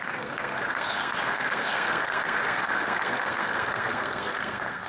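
Audience applauding. The applause swells within the first half second, holds steady, and dies away near the end.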